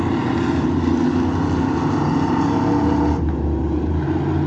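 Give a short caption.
Several dirt-track stock car engines running hard in a race, overlapping, their pitch rising and falling as the pack accelerates and lifts around the oval.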